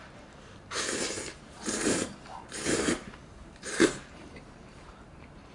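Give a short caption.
A person blowing on a hot piece of stewed beef to cool it.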